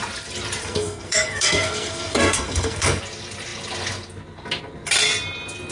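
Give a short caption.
Kitchen tap running into a stainless sink while food is rinsed in a metal mesh strainer over a pot, with metal clinks of strainer against pot.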